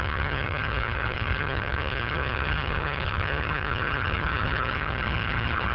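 Steady hiss over a constant low hum: the self-noise of a security camera's microphone, with no distinct sounds standing out.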